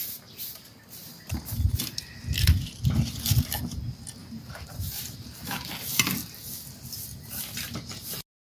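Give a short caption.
Dry kindling crackling and snapping as a wood fire catches under an iron grate, with sticks knocking as they are fed in.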